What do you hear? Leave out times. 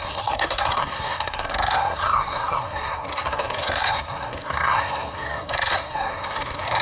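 A large flock of sandhill cranes calling, many calls overlapping one after another without a break.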